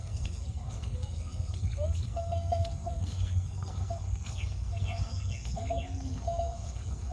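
Outdoor ambience of birds calling, with short repeated notes in quick runs and a few quick falling chirps, over a steady high insect buzz and a low rumble.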